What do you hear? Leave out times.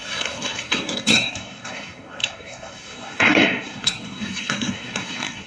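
A metal spoon clinking against a glass bowl as small fried dough balls are tipped into a thick sauce: scattered sharp clinks and knocks.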